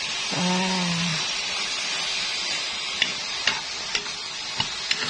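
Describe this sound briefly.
Kangkong (water spinach) sizzling in a hot wok as it is stir-fried.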